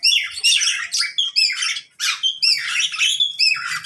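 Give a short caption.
A mixed aviary of small parrots and finches (lovebirds, long-tailed parakeets, Java sparrows and cockatiels) squawking and chirping over one another in repeated shrill bursts with short pauses between.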